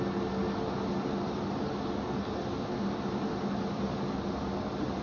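A steady mechanical hum with a constant low drone, unchanging throughout.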